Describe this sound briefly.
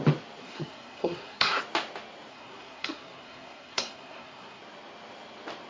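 Scattered knocks and clicks of handling: a network cable being moved over a laptop and plugged into its side port, the plug and hand tapping on the laptop's plastic case and the wooden table. The knocks come at irregular intervals.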